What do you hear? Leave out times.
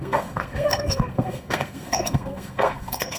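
Glass fire-cupping jars clinking and knocking as they are handled and set down one after another on bare skin: a quick, irregular run of light clicks and clinks, some with a short glassy ring.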